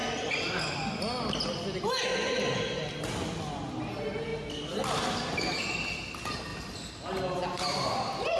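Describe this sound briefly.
Badminton rackets striking a shuttlecock in repeated sharp clicks, with players' footsteps, echoing in a large indoor hall over indistinct voices.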